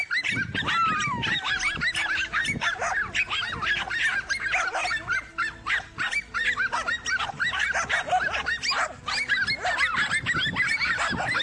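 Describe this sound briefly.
A pack of dogs barking and yapping nonstop, many barks overlapping, some high and yelping, as they hold a cornered lizard at bay.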